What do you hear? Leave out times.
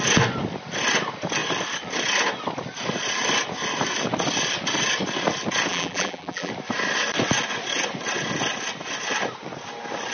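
A turning tool cutting into a spinning wood blank on a lathe: a rough scraping hiss as shavings come off in uneven, rapidly repeated passes, over the running lathe.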